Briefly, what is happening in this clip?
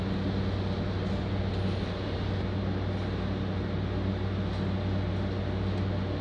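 Steady running noise inside a diesel railcar: a constant low engine hum with wheel and rail noise as the train runs at an even speed.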